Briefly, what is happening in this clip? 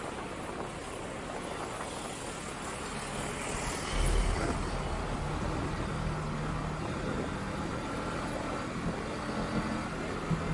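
Wind and road noise from a motorcycle riding along a busy highway in traffic.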